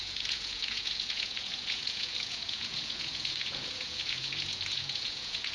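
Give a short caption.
Rain falling steadily: an even hiss with many sharp ticks of individual drops landing close by.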